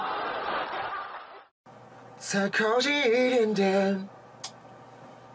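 A person's voice chuckling and laughing, then after a short break a drawn-out, wavering vocal sound about two and a half seconds in, followed by a couple of light clicks.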